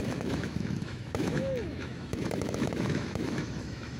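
Fireworks display: aerial shells bursting with a string of sharp bangs and crackles, a louder bang about one and a half seconds in and a quick run of crackles in the middle.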